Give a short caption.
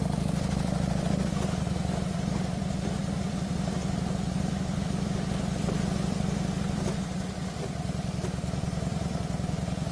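Harley-Davidson touring motorcycle's V-twin engine running at low road speed.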